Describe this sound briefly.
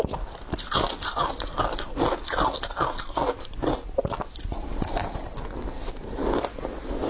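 Close-miked crunching of hard frozen matcha and coloured ice being bitten and chewed, dense rapid crunches throughout, with a metal spoon scraping the ice in the bowl.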